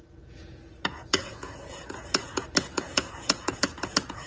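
Metal spoon clinking against the inside of a ceramic mug while stirring whipped coffee into hot milk: a quick run of sharp clinks, about three a second, starting about a second in.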